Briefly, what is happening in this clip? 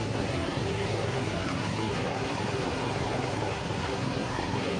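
Small 6.5 hp engine-driven rice milling machine running steadily under load, hulling and polishing paddy into rice and bran.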